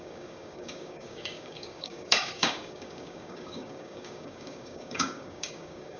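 Sharp metallic clicks and taps of a small screwdriver and mount screws against the metal bayonet mount of a Samyang 14mm f/2.8 lens as the mount is fitted back and screwed on. A few light clicks, two loud ones a little before halfway through, and two more near the end.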